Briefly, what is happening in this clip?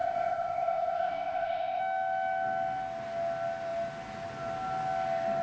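Outdoor tornado warning sirens sounding a steady, loud wail on two close pitches, swelling and fading over and over. The sirens are sounding a tornado warning.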